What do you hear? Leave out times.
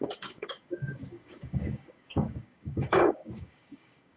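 Darts striking a bristle dartboard.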